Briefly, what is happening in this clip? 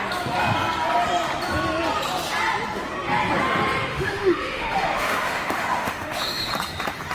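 Basketball dribbled and bouncing on a hardwood gym floor during play, with voices of players and spectators echoing in the hall.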